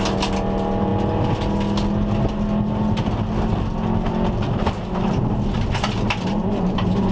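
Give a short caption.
Turbocharged flat-four engine of a 2002 Subaru Impreza rally wagon, heard from inside the cabin at full stage pace. Its pitch repeatedly rises and drops as it pulls through the gears. Gravel hisses under the tyres and stones click against the underbody throughout.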